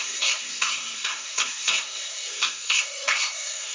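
A metal spatula scrapes and clacks on a large hot tawa as chicken and vegetable filling is stir-fried. Sharp strokes come roughly two to three times a second over a steady sizzle.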